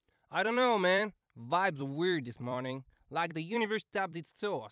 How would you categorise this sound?
Speech > Solo speech